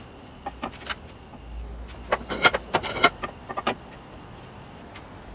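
Wood boards and hand tools being handled on a wooden workbench: a few light knocks, then a quick run of sharp clicks and knocks as pieces are set down and shifted into place, then quiet.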